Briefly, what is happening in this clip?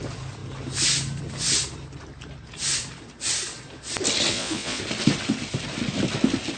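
Weaned piglets at the feed trough.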